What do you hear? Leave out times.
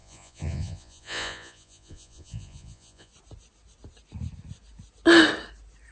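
Hand stroking a Labradoodle's curly coat as the dog shifts on a leather sofa: quiet rubbing and rustling, with a few low bumps and short breathy sounds.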